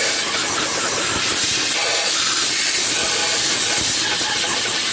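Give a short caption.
A high-pressure spray lance hissing as it blasts a cylinder head clean.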